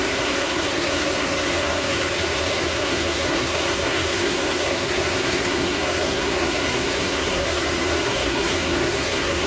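INOVA UNIVIB seismic vibrator truck running with its baseplate down on the ground, a steady engine and hydraulic whine over a low rumble. The rumble shifts in character a little past halfway, as the baseplate works through its vibration sweep.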